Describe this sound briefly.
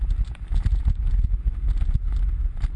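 Wind rushing over the microphone of a camera on a moving bicycle, a steady low rumble, with occasional sharp clicks and rattles from the bike over the road.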